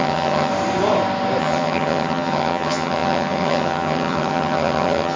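Steady electric machinery hum with two held mid-pitched tones over an even rushing noise, from the spray booth's equipment.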